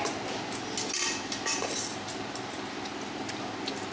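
Clinks and scrapes against a stainless steel bowl as food is scooped from it by hand and spoon, the loudest clink about a second in and a smaller one shortly after.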